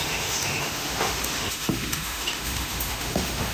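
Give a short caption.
Steady rain falling.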